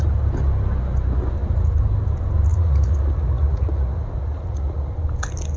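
A person chewing a mouthful of rice and fish close to a clip-on microphone, with a few short crunches near the start, about one and a half seconds in and about five seconds in.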